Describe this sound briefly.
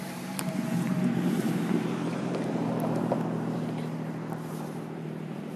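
Car engine idling with a steady low hum.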